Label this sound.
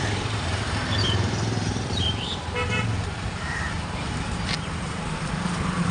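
road traffic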